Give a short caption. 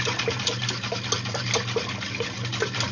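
Wire whisk beating a thin liquid mixture in a stainless steel pot: steady swishing and sloshing, with quick light ticks of the wires against the metal.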